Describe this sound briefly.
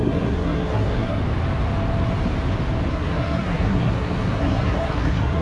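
Steady rush of wind buffeting the microphone of a skydiver's camera in parachute canopy flight, with a faint steady high tone running through it.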